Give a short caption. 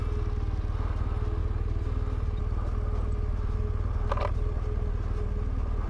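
BMW GS motorcycle engine running steadily at low speed on a rocky dirt track, with a low rumble underneath.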